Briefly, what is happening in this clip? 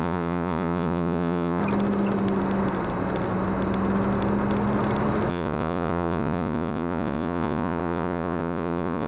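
Engine of a moving road vehicle running with a steady hum, heard from inside, over a haze of tyre and road noise on a wet road.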